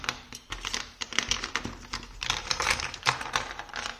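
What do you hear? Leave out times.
Hollow plastic building blocks and marble-run pieces clattering and clicking as hands rummage through a heap of them and press pieces together.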